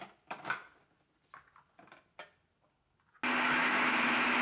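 A few light knocks as the food processor's lid and bowl are handled, then the food processor's motor starts abruptly about three and a half seconds in. It runs loud and steady with a low hum, blending a thick dip of spinach, vegetables, sour cream and crushed chips.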